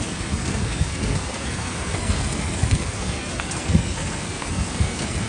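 Heavy rain pouring down hard and steadily, with an irregular low rumbling underneath.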